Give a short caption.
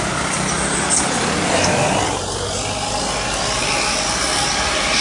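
Street traffic: motor vehicle engines running, with a steady wash of road noise.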